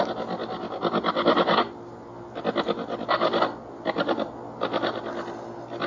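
Dry grass and vegetation rustling and scraping as someone pushes through it, a continuous rasp for about two seconds, then a run of short rustles roughly every half second.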